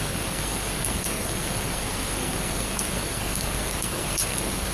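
Small neodymium magnetic balls clicking as they snap together: about six short, sharp clicks scattered over a few seconds, the loudest near the end, over faint hiss.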